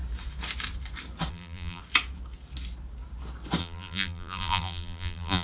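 Close-miked chewing and biting of a roasted laver (gim) wrap of rice and pollock roe, the seaweed crackling with short, irregular crunches.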